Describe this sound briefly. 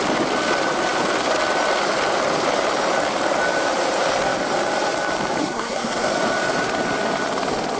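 Aérospatiale AS355F2 twin-turbine helicopter hovering low as it comes in to land: a steady rotor roar, with a thin high turbine whine that is clearest in the first part.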